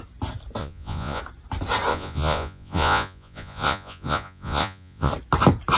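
Close-up chewing with the mouth closed, mixed with a metal spoon and fork scraping and tapping the inside of a styrofoam takeout box, in irregular short strokes.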